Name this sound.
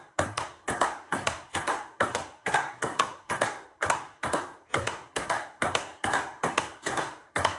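table tennis ball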